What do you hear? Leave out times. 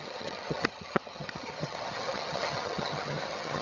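H0-scale model electric train running on sectional track laid on a laminate floor: a steady rolling whir of motor and wheels that swells and fades as the train comes and goes, with scattered clicks at the rail joints.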